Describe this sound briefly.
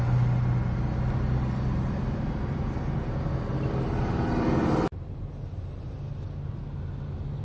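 Diesel engines of several semi trucks running as they roll slowly past, a steady low drone with road noise.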